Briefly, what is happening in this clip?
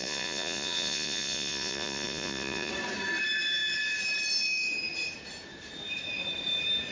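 CSX mixed freight train rolling past on the curve of a wye, its wheel flanges squealing in long, steady high tones that come and go over a continuous rumble of the cars.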